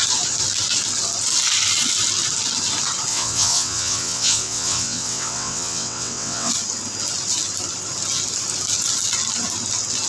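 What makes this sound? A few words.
frying egg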